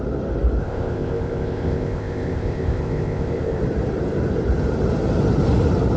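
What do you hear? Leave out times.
A steady, low rumbling noise with irregular surges in the lowest range.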